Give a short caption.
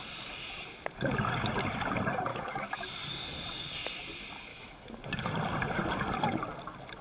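Scuba diver breathing through a regulator underwater.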